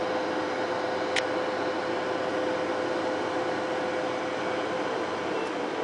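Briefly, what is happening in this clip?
Bobcat skid-steer loader's engine running steadily, heard from inside its cab.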